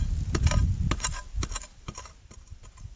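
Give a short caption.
Metal blade of a long-handled digging tool being driven into dry, rooty forest soil and leaf litter around the base of a shrub clump.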